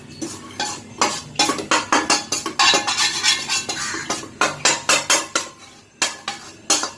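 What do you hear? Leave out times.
Metal clinking and scraping as a steel kadai is emptied of roasted wheat flour into a steel bowl. Irregular sharp knocks, with quick runs of several knocks in a row.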